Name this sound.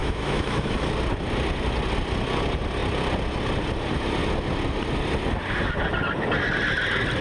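go-kart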